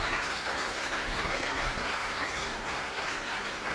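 Audience applauding: many people clapping steadily together, thinning slightly near the end.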